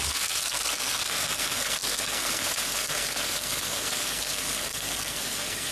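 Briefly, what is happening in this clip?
Gyoza sizzling in a frying pan as the water boils off.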